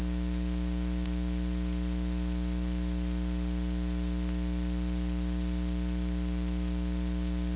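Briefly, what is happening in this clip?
Steady low electrical hum, a mains-type buzz with a faint hiss over it, unchanging throughout; nothing of the film's events is heard.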